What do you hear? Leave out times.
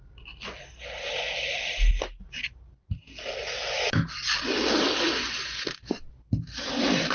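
Knife blade slicing through moulded kinetic sand: a long series of short gritty, scraping hisses, one per cut, with brief pauses between and an occasional sharp click.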